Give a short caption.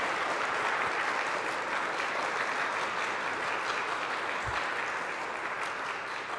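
A congregation applauding.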